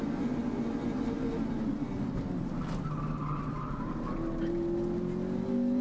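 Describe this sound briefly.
Honda Integra DC's engine heard from inside the cabin under hard driving, its pitch climbing and dropping over and over as the revs rise and fall through the gears and corners, over a steady rush of tyre and road noise.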